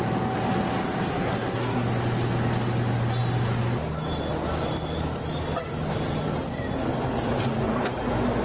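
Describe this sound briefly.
Heavy diesel engines of road-paving machinery running steadily, with a city bus passing. The engine note shifts abruptly several times.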